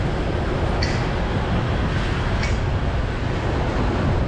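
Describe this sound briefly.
Steady low rumble of wind on the microphone and road noise from travelling along a city street, with traffic passing now and then and a few faint clicks.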